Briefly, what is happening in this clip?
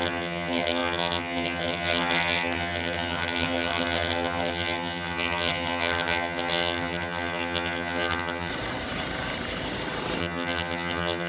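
Eurocopter EC135 air-ambulance helicopter hovering low over open water, its rotors and turbine engines running steadily.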